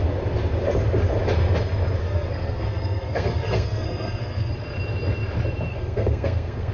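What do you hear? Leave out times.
Passenger train coach rolling along the track: a steady low rumble from the wheels, with irregular clicks and knocks as they pass over rail joints.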